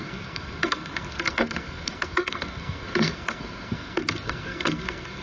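Wooden mallet striking wooden wedges driven into a log to split a slab off the trunk. It gives about eight sharp blows, roughly one every 0.7 seconds.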